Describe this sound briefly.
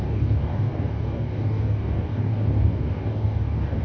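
Cummins ISL9 diesel engine of a NABI 40-foot transit bus running steadily under way: a deep, even, pulsing drone with road noise and a faint steady high whine above it.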